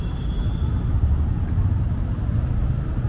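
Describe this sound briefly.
Busy road traffic.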